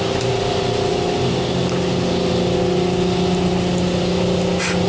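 PDQ Tandem automatic car wash machinery heard from inside the car: a steady hum of motors and pumps with a hiss of water spray. A deeper tone joins about one and a half seconds in, and there is a short hiss near the end.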